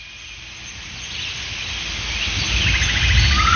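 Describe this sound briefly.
Natural outdoor ambience fading in from silence: scattered bird chirps and calls over a low rumble, growing steadily louder.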